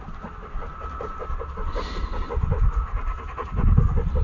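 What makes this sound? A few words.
dog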